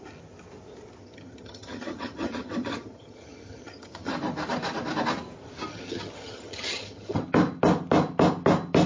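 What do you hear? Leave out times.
Upholstery tack hammer tapping tacks into a wooden chair frame to fix jute webbing.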